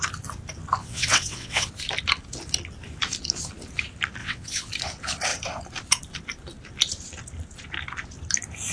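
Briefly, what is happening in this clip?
Close-miked mouth sounds of someone eating braised pork leg.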